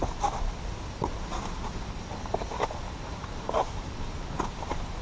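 Footsteps on rock: shoes scuffing and tapping irregularly on stone slabs during a rocky climb, with one sharper click a little over a second in.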